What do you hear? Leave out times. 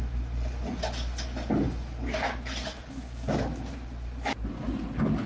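Tata Hitachi hydraulic excavator demolishing reinforced-concrete columns: its diesel engine runs with a low steady drone while its bucket strikes the concrete, giving about six sharp knocks and clattering crashes of breaking concrete and falling debris at irregular intervals.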